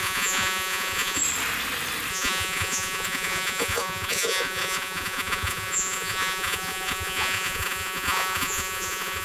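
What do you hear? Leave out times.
Brinjal curry sizzling in a steel kadai over a wood fire, with a steel spatula scraping and clinking against the pan.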